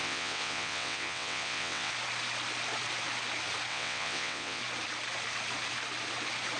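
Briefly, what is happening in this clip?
Steady rush of a small waterfall pouring into a garden koi pond.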